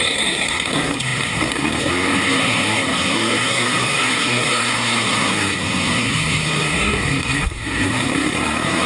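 Sidecar speedway outfit's engine at race speed, heard from onboard: its pitch climbs for about four seconds and then falls away. It drops out briefly about seven and a half seconds in and climbs again.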